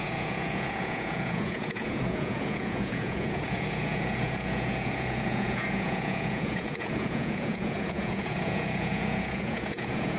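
3020-type programmable pattern sewing machine running steadily, its needle stitching fabric pieces held in a template clamp while the frame moves them under the head.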